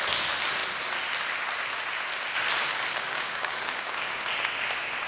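Audience applauding: dense, steady clapping that fades near the end.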